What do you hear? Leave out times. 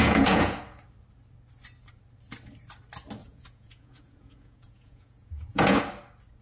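Handling noise from plastic and metal pop-up drain parts: a few short clatters and rustles.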